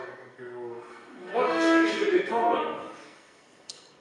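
Cello bowed in a few sustained notes, the longest held about a second near the middle, then fading. The tone is "not really clean" and the response "a bit slow", from strings sitting too deep in their bridge notches.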